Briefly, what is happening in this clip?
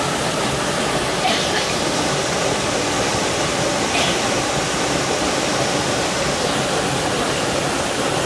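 Small waterfall pouring over mossy boulders into a mountain stream pool.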